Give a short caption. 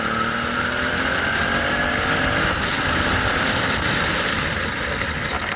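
Suzuki V-Strom 650's V-twin engine accelerating through the gears: its pitch rises in several runs, each broken off by a gear change.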